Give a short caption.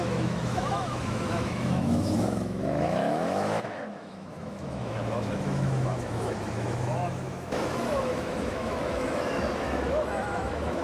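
Renntech-tuned Mercedes E55 AMG's supercharged V8 revving and accelerating hard. The revs rise to a peak.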